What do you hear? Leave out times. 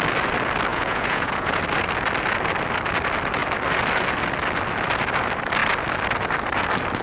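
Wind buffeting the microphone: a steady, loud rushing rumble.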